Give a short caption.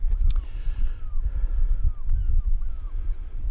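Wind buffeting the microphone in a steady low rumble, with a few faint, short, falling bird calls in the background.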